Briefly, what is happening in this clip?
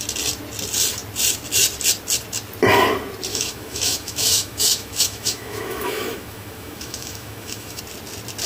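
Gold Dollar 66 straight razor scraping through lather and stubble in short repeated strokes, with two sharper knocks along the way.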